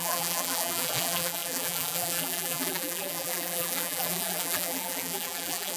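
Optical colour sorter for coffee running as it sorts green coffee beans: a steady mechanical noise with a strong hiss as the beans feed across its vibrating tray. People talk faintly in the background.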